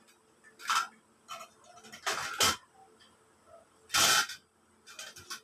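Frame parts of a double-pole telescopic clothes rack knocking and clattering as they are handled and fitted together: a string of separate sharp knocks, the loudest about three and a half seconds in, with lighter clicks near the end.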